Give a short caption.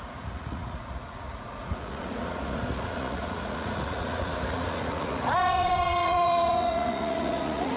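Fire ladder truck's diesel engine running and growing louder as it pulls out and passes.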